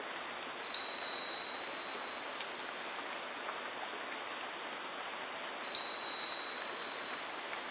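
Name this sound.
chime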